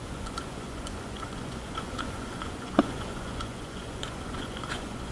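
Mountain bike being ridden over a rough village road: light irregular ticks and rattles over a steady rough hiss, with one sharper click about two and a half seconds in. A faint steady high tone runs underneath.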